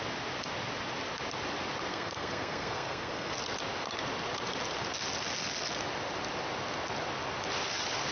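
Dry fallen leaves crackling and rustling underfoot: a few sharp crackles, then two bursts of rustling steps, over a steady hiss.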